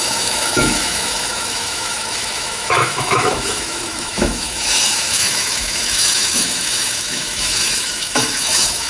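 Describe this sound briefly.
Raw marinated chicken pieces sizzling as they go into hot oil and tomato base in a stainless steel pot, the sizzle slowly dying down as the meat cools the pan.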